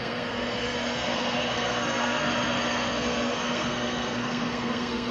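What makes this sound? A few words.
engine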